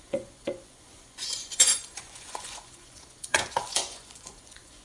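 Stainless-steel kitchen utensils (sieve, plate, mixer jar) knocking and clinking together several times as they are handled. The loudest is a sharp ringing clink about two seconds in, and three quick knocks come a little later.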